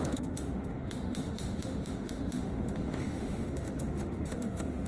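Haircutting scissors snipping through a held section of damp hair, trimming it to length: a quick series of crisp snips, about four a second, broken by a short rustle a little past three seconds before the snipping resumes.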